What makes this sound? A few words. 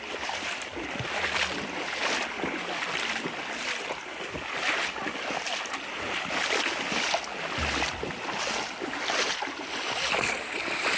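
splashing footsteps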